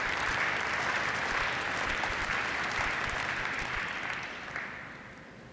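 Tennis crowd applauding after a point, the clapping dying away about five seconds in.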